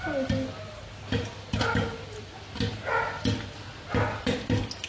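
Popcorn kernels popping in a pan under a glass lid: more than a dozen sharp, irregular pops, coming faster toward the end.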